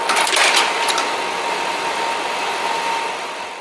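Carousel slide projector running: a quick cluster of mechanical clicks in the first second as its slide-change mechanism works, then the steady whir of its cooling fan with a faint steady hum.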